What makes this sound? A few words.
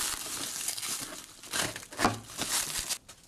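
plastic wrap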